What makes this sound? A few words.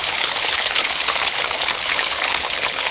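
applause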